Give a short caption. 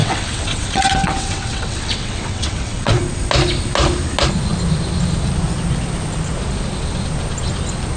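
Steel parts of a swivel campfire grill stand clanking as its arms are fitted onto the upright steel pole.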